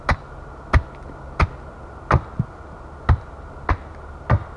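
Hatchet chopping into the end of a wooden pole braced on a chopping block: nine sharp strikes about two-thirds of a second apart, louder in the second half.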